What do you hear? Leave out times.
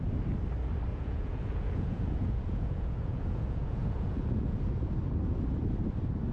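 Wind buffeting the microphone: a steady low rumble with an irregular flutter.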